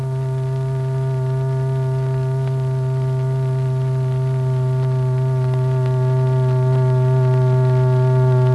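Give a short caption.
A sustained low humming tone with a ladder of overtones: the tone that sets the membrane vibrating.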